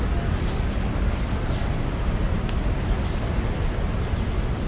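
Steady rumble of city street traffic, with a few brief, faint high chirps of small birds scattered through it.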